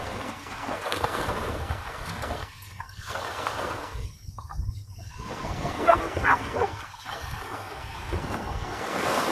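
River water washing and lapping at the bank, with wind rumbling on the microphone.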